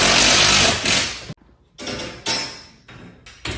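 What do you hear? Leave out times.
Steel horizontal garage-door track being handled and fitted into place overhead.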